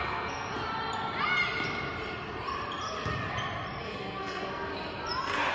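Basketball being dribbled on a hardwood gym floor, with scattered voices and a few short squeaks echoing around the hall.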